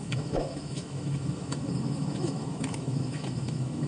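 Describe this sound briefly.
Soft clicks and taps of someone eating with their fingers from a plate, over a steady low hum.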